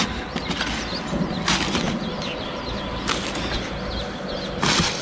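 Hoe blade chopping and scraping into grassy soil while weeds are cleared: four sharp strokes about a second and a half apart, the last one doubled.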